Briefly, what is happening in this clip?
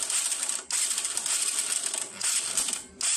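Small motorcycle engine running with a loud, terrible-sounding mechanical rattle, typical of something loose or broken inside the engine.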